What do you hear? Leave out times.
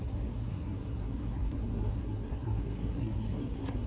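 Car driving at steady highway speed: a constant low drone of tyre and engine noise.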